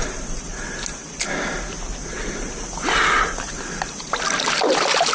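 Water splashing and sloshing in a trout stream as a hooked trout is played toward the net, in irregular surges that grow stronger near the end. Two sharp clicks come a little over half a second in.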